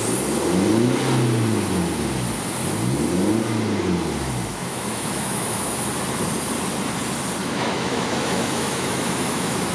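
BMW 520d's 2.0-litre turbodiesel, fitted with a high-flow 200-cell catalytic downpipe, idling. It gets two quick revs about a half and three and a half seconds in, each rising and falling back, then holds a steady idle.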